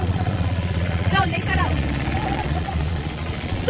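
Small engine of an auto-rickshaw (three-wheeler) idling close by, a steady, rapid low putter.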